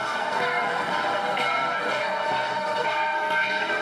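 An ensemble of flat bronze gongs (Cordillera gangsa) is being struck over and over. New strokes land about every half second to a second, and the metallic ringing tones overlap and carry on between them.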